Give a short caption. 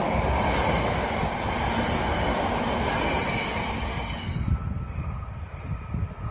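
Class 66 diesel freight locomotive and a long rake of loaded box wagons passing close at speed: engine noise.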